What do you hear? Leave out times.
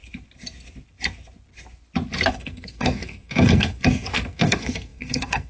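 Phillips screwdriver turning and loosening the screws on a rear projection TV's lamp housing.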